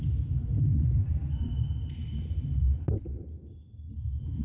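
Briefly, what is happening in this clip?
Netball game sounds in a large hall: trainer soles squeaking on the wooden court and players calling out, over a low rumbling din.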